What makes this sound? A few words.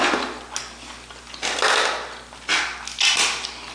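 chewing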